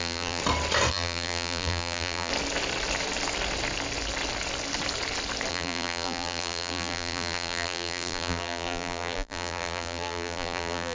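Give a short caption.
Fish and potato curry bubbling and sizzling in an open frying pan.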